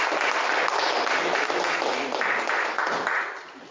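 Audience applauding in a small hall: steady clapping from many hands that fades out about three and a half seconds in.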